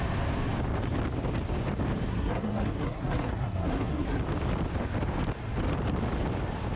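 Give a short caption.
Express train running at high speed, about 127 km/h, heard from inside a passenger coach: a loud, steady rumble of wheels on the rails with rushing air.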